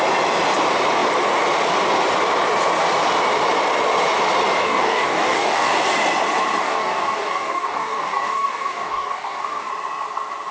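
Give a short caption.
WAP-7 electric locomotive and its passenger coaches passing close by.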